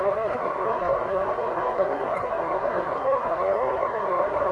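A RadMini electric bike riding at a steady speed: a constant motor whine at one fixed pitch over a steady rush of road and wind noise.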